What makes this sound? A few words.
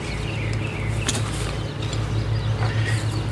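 hose spray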